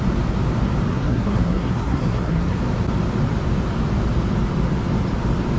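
City street traffic noise, a steady low rumble with no distinct events.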